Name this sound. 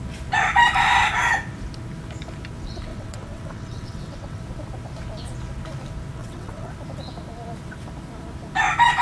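rooster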